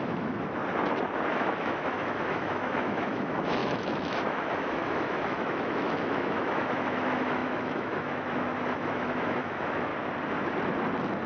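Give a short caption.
Wind rushing over the microphone of a Yamaha XTZ 750 Super Ténéré at steady riding speed.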